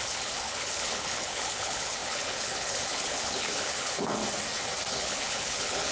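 Tomato-puree curry sauce sizzling steadily in a pan while being stirred with a wooden spoon, with a short voice-like sound about four seconds in.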